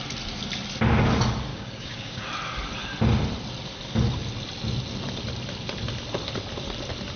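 Bathroom sink tap running water. A few short, louder splashes break through, the loudest about half a second in and two smaller ones a few seconds later.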